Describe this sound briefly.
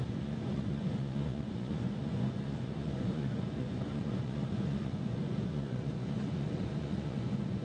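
Steady low rumble of a twin-engine jet airliner in flight, heard inside the passenger cabin: engine drone and rushing airflow with no distinct events.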